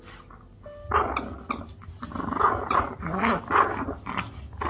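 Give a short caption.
Small puppy growling and yapping in play while tussling with a hand.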